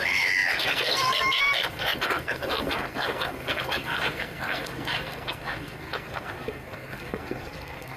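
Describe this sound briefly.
Waterbirds calling.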